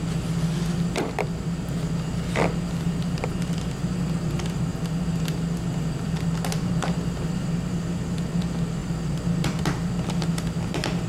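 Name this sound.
screwdriver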